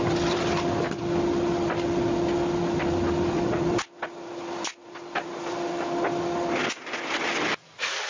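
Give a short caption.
Woodworking shop sounds: a steady machine hum with scattered knocks and taps of timber skirting boards being handled, broken by several abrupt cuts.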